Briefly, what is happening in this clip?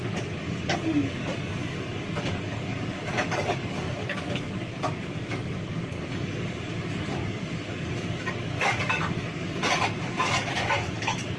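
Steady whooshing hum of a kitchen exhaust fan.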